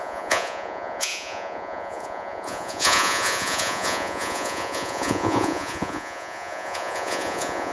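Two sharp knocks as the pull sled is handled. About two and a half seconds in, the Tamiya Grand Hauler 1/14 RC truck's electric motor and gearbox start up, and the truck strains against the sled with a steady motor whine.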